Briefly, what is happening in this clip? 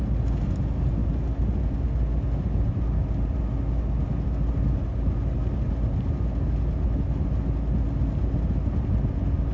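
Steady road and engine noise of a semi-truck driving at highway speed, heard inside the cab: a constant low rumble with a steady hum.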